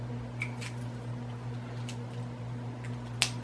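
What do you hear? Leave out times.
A few small plastic clicks and taps from handling mini twist-up lipstick sticks and their caps.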